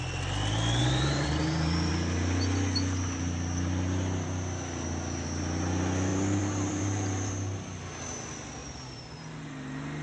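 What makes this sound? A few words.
truck engine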